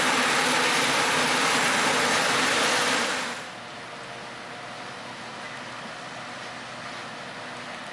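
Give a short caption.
Heavy diesel farm machinery running loud and steady.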